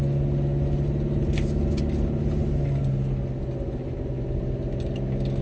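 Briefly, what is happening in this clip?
Car engine and road rumble heard from inside the cabin while driving slowly.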